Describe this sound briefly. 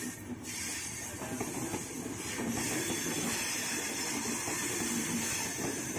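Indian Railways Purva Express coaches running past at speed a few metres away on the next track: a loud, steady rush of wheels on rails and moving air that lasts throughout.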